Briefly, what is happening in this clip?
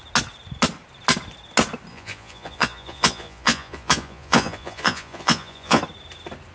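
Axe chopping a green banksia spoon blank on a chopping block.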